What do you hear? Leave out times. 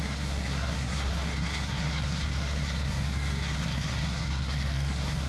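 2006 Challenger MT665B tractor's 8.4-litre turbocharged six-cylinder Sisu diesel engine running steadily as the tractor drives.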